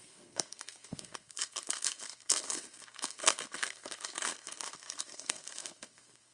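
Foil wrapper of a trading-card pack being torn open and crinkled by hand: a dense run of sharp crackles that dies away near the end.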